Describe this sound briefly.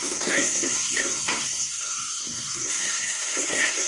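Chopped onions, tomato and chillies sizzling in oil in a clay pot while being stirred with a steel spoon, the spoon scraping and tapping against the pot now and then over a steady hiss.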